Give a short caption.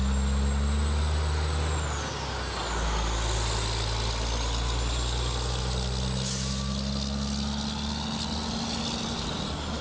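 Caterpillar-engined road train prime mover hauling three trailers, accelerating up through the gears. The engine note climbs in five steps and drops briefly at each gear change. As the rig goes by, a high whine of tyres and running gear falls away.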